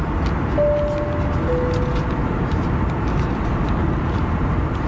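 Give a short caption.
Steady cabin rumble inside an Airbus A321-231 airliner, the noise of its IAE V2500 engines and the air around the fuselage.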